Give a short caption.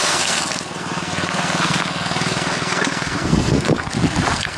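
Canal water splashing and sloshing as swimmers thrash and wrestle in it.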